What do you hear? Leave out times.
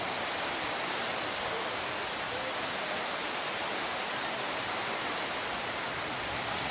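Sea surf on a sandy beach: a steady rushing noise of waves breaking and washing in.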